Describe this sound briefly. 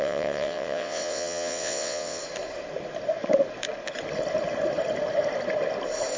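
Scuba diver breathing through a regulator underwater.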